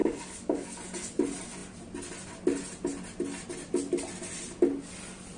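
Whiteboard marker writing on chart paper: a quick run of short pen strokes, about three a second, that stops about four and a half seconds in.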